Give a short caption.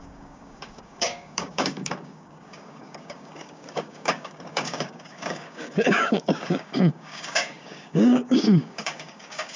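Scrap metal parts being handled and taken apart by hand: an irregular string of clinks, taps and knocks.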